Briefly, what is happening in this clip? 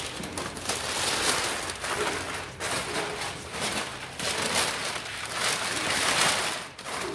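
Masking paper crinkling and rustling as it is pulled off a freshly painted car fender. Pigeons coo now and then in the background.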